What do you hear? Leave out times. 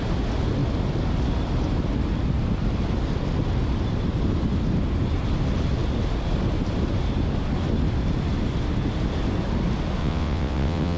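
Steady road noise from a car driving along, an even low rumble of tyres and wind with no breaks, and a faint steady high whine over it.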